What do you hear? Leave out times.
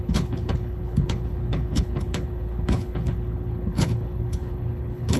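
A fork repeatedly pricking raw potatoes.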